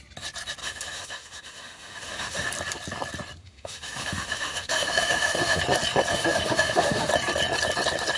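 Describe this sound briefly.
Wooden pestle grinding fresh coriander, green chilli and salt into a chutney paste in a stone mortar.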